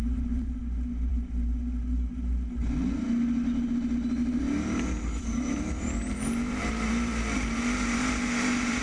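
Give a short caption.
Turbocharged LS-based V8 of a Fox-body Mustang drag car running at the line.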